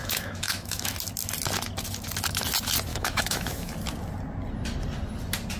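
A foil trading-card pack wrapper being torn open, with sharp crinkling and crackling for the first three seconds or so. It then gives way to a fainter rustle as the stack of cards is handled.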